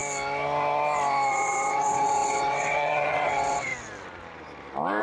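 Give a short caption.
Two-stroke gas string trimmer running at full throttle while cutting grass.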